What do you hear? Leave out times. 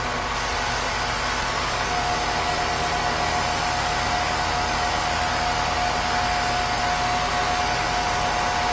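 Film projector running: a steady mechanical whir of motor and fan, with hiss and a thin hum tone that fades in and out a few times.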